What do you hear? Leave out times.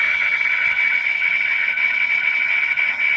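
Shortwave radiofax (WeFax) signal from Kyodo News heard through a Sony CRF-V21 world band receiver's speaker while it prints the page: a steady high whistling tone over a rasping, noisy band of tone.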